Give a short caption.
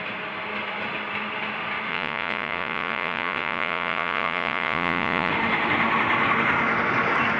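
Electric multiple-unit commuter train running past on the next track: a continuous rumble and clatter of wheels on rails.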